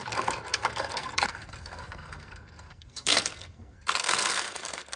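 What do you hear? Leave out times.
Bursts of clicking, rustling and crackling from hands handling food and hard objects.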